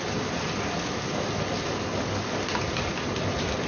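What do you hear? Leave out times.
Cooled sugar syrup hissing as it is spooned onto hot, freshly baked baklava, a steady sizzle that comes from cool syrup meeting the hot buttered pastry.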